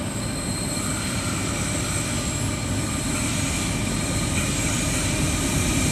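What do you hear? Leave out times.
Freight train hauled by NR class and 93 class diesel-electric locomotives approaching and passing.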